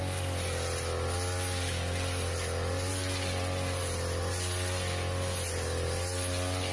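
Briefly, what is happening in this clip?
Backpack brush cutter's 42cc two-stroke engine running at high speed.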